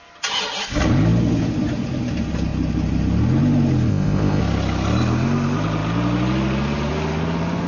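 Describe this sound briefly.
Dodge Viper GTS V10 engine starting.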